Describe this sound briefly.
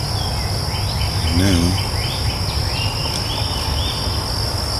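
Insects trilling in one steady, unbroken high note.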